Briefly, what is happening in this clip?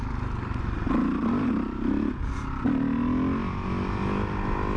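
Supermoto motorcycle engine running under way, its pitch shifting up and down several times as the throttle and gears change.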